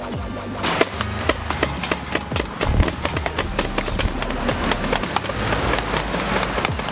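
Land Rover Defender 200Tdi's 2.5-litre four-cylinder turbodiesel running as it wades through a flooded mud track. From about a second in, water and mud splash and slap around the wheels in quick, irregular knocks.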